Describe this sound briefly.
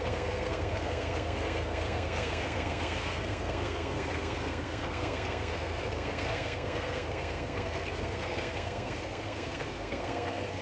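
Heard from inside a vehicle driving on a highway in heavy rain: a steady engine and road drone with rain hitting the windshield.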